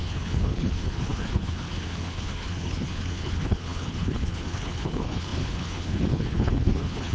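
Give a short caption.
Wind rushing over the microphone on a moving motorcycle, over a steady low rumble of engine and tyres on the road.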